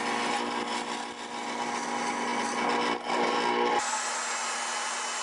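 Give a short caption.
A run of woodworking power tools.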